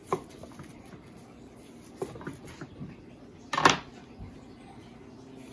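A few faint knocks of a kitchen knife against a plastic cutting board as pressed mackerel sushi wrapped in plastic film is cut and handled, with one louder, brief handling noise about three and a half seconds in.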